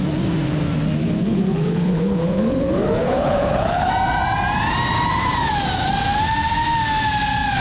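FPV quadcopter's brushless motors whining. The pitch holds low for about three seconds as the throttle is eased off, then rises steeply to a high whine as the throttle comes up, and holds there with small wavers. Prop and wind noise rumbles underneath.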